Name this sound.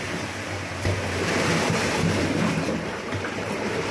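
rushing water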